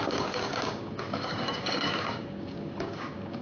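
Wire whisk beating batter in a glass bowl: fast clicking of the wires against the glass, which thins out after about a second and dies away to a few light taps by the middle.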